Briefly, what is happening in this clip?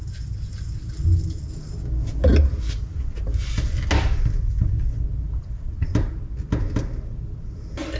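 Handling knocks and light clinks of PVC plumbing work: a metal-lidded can of PVC cement and its applicator being handled, and a PVC adapter pushed onto an inch-and-a-half drain pipe.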